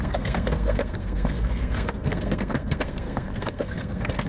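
Cardboard fast-food sandwich box being handled and opened: a run of irregular taps, crinkles and scrapes of paperboard.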